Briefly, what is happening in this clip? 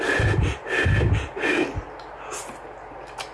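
A person slurping instant noodles off a fork.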